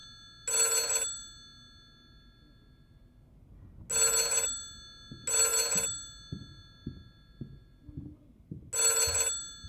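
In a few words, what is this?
telephone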